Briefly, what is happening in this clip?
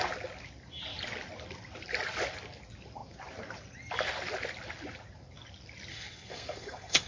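Muddy river water sloshing and splashing in irregular bursts as people wade and grope by hand below the surface.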